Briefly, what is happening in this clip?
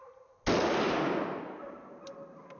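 Hunting dogs barking and baying on and off throughout.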